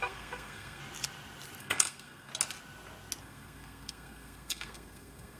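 Scattered sharp clicks and taps of small tools and parts being handled and set down on a hard desktop, the loudest about two seconds in, over a faint steady hum.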